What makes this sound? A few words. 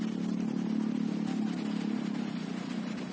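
truck engine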